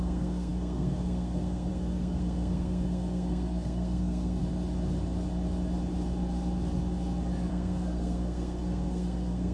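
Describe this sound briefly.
Laser cutter running while it cuts a wooden board: a steady low hum from the machine, unchanging in level throughout.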